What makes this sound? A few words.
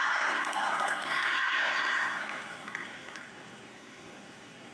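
table tennis ball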